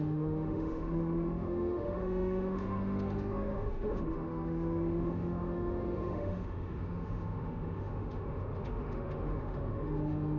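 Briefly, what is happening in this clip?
Mazda NB Roadster's four-cylinder engine pulling hard on track, heard from inside the cabin. Its pitch climbs steadily in long runs.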